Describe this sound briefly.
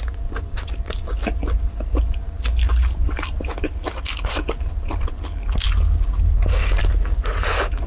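Close-miked biting and chewing of a thick toast sandwich with lettuce leaves: irregular crisp crunches and moist chewing throughout, over a steady low rumble.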